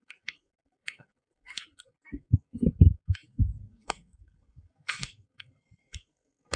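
Chalk writing on a chalkboard: irregular taps and short scratches of the chalk stroke by stroke, a few with a dull knock against the board near the middle.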